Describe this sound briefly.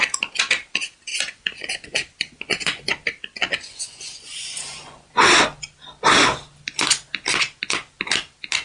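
Plastic gift card being scratched with the edge of another card to rub off the scratch-off strip.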